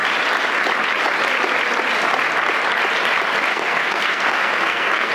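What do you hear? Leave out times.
Audience applauding: many hands clapping at once, steady and dense throughout.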